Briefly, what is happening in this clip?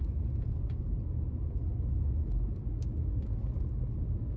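A car driving on a wet street, heard from inside the cabin: a steady low rumble of engine and tyres, with a few faint scattered ticks.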